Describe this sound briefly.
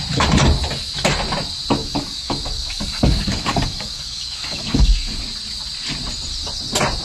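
Scattered knocks, taps and rustles as a mesh insect screen is handled and fitted across a van's rear doorway.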